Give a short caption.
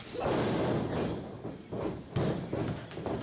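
Wrestlers' bodies hitting a wrestling ring's mat, heard as repeated thuds and slams among shouting voices.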